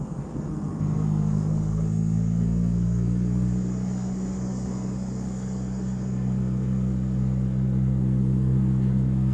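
Car engine and road noise heard from inside the cabin while driving: a steady drone at constant pitch that settles in about half a second in and drops away near the end.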